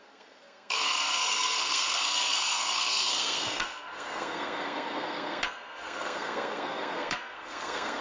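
Cutting torch hissing steadily as it cuts into the metal of a truck, starting suddenly about a second in. A sharp click comes about every two seconds, with the hiss dipping briefly after each.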